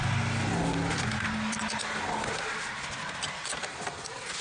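Small metal clicks and clinks of a hand tool working the negative terminal clamp on a car battery. There are a few sharp clicks about two seconds in, a pair later on, and another near the end. A low hum fades out over the first couple of seconds.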